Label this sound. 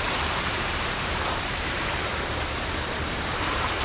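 waves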